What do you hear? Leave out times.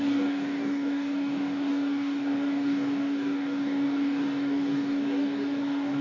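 Steady single-pitched hum with light hiss from the recording computer while a V-Ray render runs.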